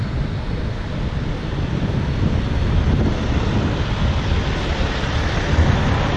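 Wind buffeting a moving camera's microphone while riding along a street: a steady low rushing with no engine note, getting a little louder about halfway through.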